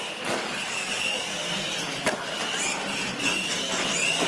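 Radio-controlled monster trucks racing at full throttle: a high motor and gear whine that wavers as they drive, with a couple of sharp knocks as trucks come down off the ramps.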